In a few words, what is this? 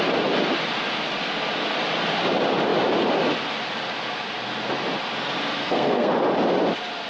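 light aircraft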